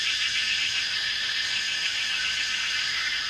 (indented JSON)
{
  "title": "中路坑, 桃米里, Puli Township - Cicada and Bird sounds",
  "date": "2016-06-06 17:50:00",
  "description": "Cicada sounds, Bird sounds, Frogs chirping\nZoom H2n Spatial audio",
  "latitude": "23.95",
  "longitude": "120.92",
  "altitude": "539",
  "timezone": "Asia/Taipei"
}